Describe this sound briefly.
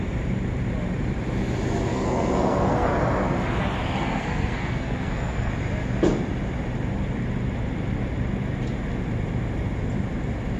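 Steady rumble of a train rolling through a railroad crossing.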